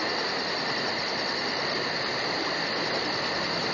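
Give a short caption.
A dense, steady chorus of high insect-like chirring.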